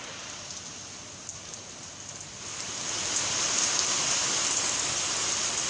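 Steady rain falling on wet ground, a smooth hiss that grows louder about three seconds in.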